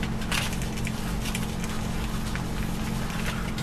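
Handling noise: a cotton tea towel being smoothed and rearranged over a door card, a few soft rustles and light knocks over a faint steady hum.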